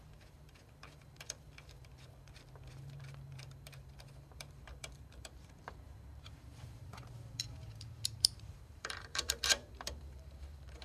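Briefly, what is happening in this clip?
Scattered light clicks and taps of a screwdriver, screws and a metal handlebar clamp being fitted to a long-arm quilting machine's handlebar bracket.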